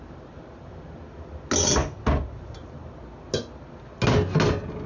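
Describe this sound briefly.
Dishes clattering against a stainless-steel kitchen sink, several sharp knocks.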